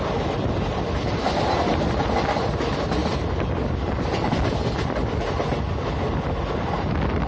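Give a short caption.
Running noise of an Indian Railways express train heard from an open coach doorway at speed: a steady rumble and clatter of the wheels on the rails, with rushing air.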